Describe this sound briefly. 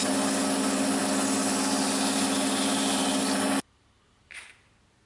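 Small metal lathe spinning a wooden handle with a steady motor hum and whine while a flat file rasps against the turning wood in even strokes.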